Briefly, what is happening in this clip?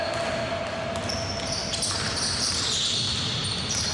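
Basketball being dribbled on an indoor hardwood court during play, over steady gym noise with thin high tones that come and go.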